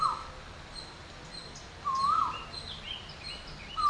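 A bird calling: a short whistled note that ends in a quick downward flick, repeated about every two seconds, with fainter, higher chirps in between, over a steady background hiss.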